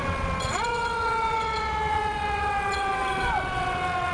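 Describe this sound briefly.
Fire engine siren approaching and getting louder: it winds up quickly.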